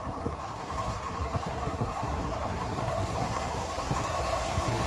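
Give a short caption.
Scania fire engine's diesel engine running as it drives through deep floodwater, with water rushing and spraying off its wheels.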